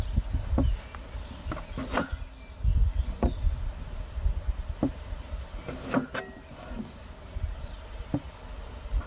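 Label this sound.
chopping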